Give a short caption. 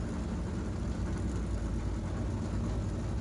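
Dirt super late model race car's V8 engine running, first heard from outside as the car rolls along.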